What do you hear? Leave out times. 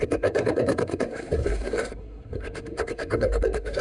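Pressed eyeshadow and glitter being scraped and crumbled out of the pans of a makeup palette with a tool.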